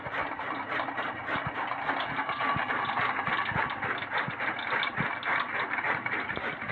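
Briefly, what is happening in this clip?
Chaff cutter chopping green fodder: a steady mechanical rattle with rapid chopping ticks from the blades.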